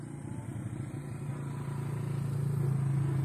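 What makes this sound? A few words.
RC airplane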